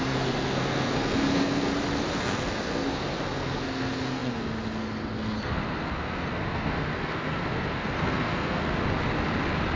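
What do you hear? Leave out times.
RC model airplane's motor and propeller heard from a camera mounted on the plane, a rough rumbling noise with a hum that steps up and down in pitch as the throttle changes.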